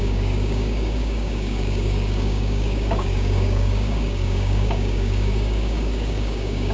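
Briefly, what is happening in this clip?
JCB 3DX backhoe loader's diesel engine running steadily with a deep, even hum while the backhoe arm works the bucket into rubble.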